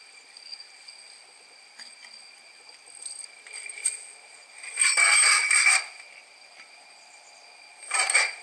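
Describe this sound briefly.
Metal kitchenware clinking and clattering.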